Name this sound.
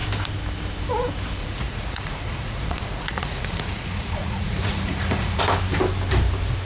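hands patting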